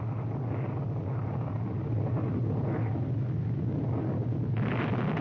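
Rocket engine running: a steady deep rumble, with a harsher hiss joining about four and a half seconds in, as the rocket tips over sideways in a failed launch.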